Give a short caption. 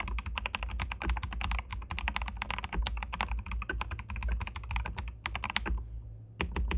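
Typing on a custom 60% mechanical keyboard with Zealios v2 tactile switches (lubed and filmed), PBT keycaps, a polycarbonate plate and an ABS plastic case.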